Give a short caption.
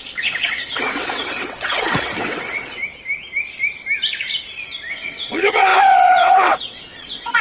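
Birds chirping and tweeting in short repeated calls.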